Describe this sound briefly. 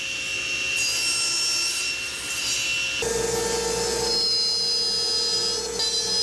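Router table running with a steady whine as a board is pushed across the bit with a push block to cut a groove.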